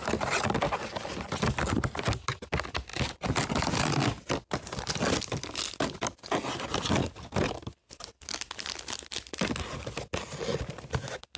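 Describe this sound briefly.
Plastic toy packaging crinkling and tearing as it is opened by hand: a dense run of irregular rustles and rips, with brief pauses.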